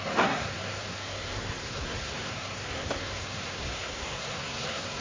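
Mushrooms frying in oil in a pan, giving a steady, quiet sizzle. A brief, louder sound comes about half a second in.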